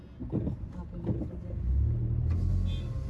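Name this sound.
vehicle engine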